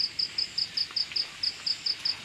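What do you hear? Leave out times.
Cricket chirping at night.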